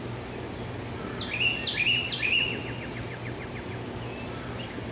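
A songbird calling about one and a half seconds in: three quick notes that each drop sharply in pitch, then a short rapid ticking rattle, with a few faint chirps after. Under it, a faint steady low hum.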